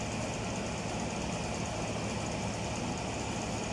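A steady, unchanging low mechanical hum with a hiss over it: machinery running in the background, with no tool strikes or clicks.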